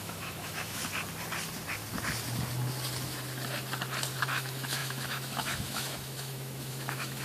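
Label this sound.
dog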